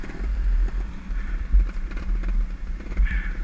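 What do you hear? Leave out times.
Trial motorcycle engine running at low revs, with scattered knocks and rattles from riding over rough ground and a heavy low rumble throughout.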